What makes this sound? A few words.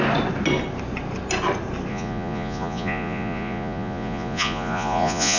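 chopsticks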